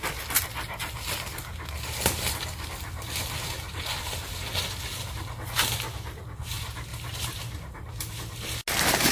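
Dog panting, with footsteps brushing through leaf litter and undergrowth; the sound cuts off abruptly near the end and picks up again louder.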